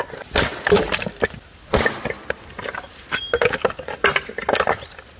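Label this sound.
wood chopping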